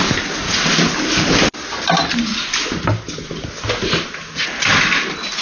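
Scattered clicks and light knocks of hands working wires and plug-in terminal connectors inside a home battery's open control unit, with about four sharper clicks in the second half.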